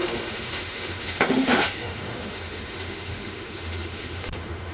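Wooden spatula scraping and stirring thick, sticky lapsi out of a nonstick pan into a glass bowl, with two louder scrapes about one and a half seconds in, over a faint steady hiss.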